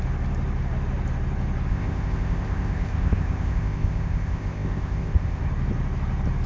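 A boat's engine running with a steady low hum.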